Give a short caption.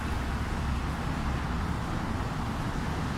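Steady low rumble with an even hiss: outdoor background noise, with no distinct bird calls or knocks standing out.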